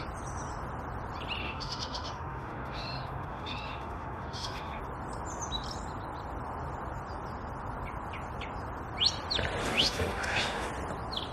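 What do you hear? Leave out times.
Small birds chirping and calling over a steady background noise.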